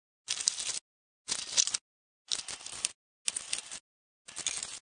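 Hands handling a cardboard box and its foam and plastic packing: rustling, crinkling and scraping in short snatches about half a second long, each cut off abruptly, roughly once a second.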